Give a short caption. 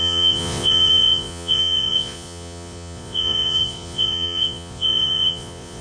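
Household smoke alarm sounding its three-beep pattern.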